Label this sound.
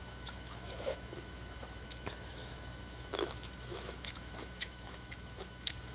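eating noodles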